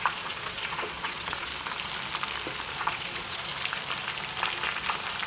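Soya chunks deep-frying in a pan of hot oil: a steady sizzle with many fine crackles, breaking off for an instant near the end.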